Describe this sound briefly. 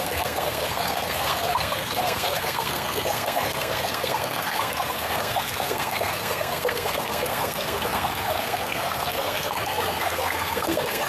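Shallow rocky stream running steadily over stones, an even trickle of flowing water.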